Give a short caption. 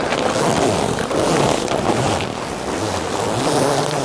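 Rustling and crackling of nylon awning wall fabric being handled and pulled into place.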